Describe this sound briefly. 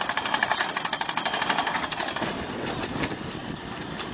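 Crawler excavator running, its hydraulic rotary driver turning a steel ground screw pile into stony ground.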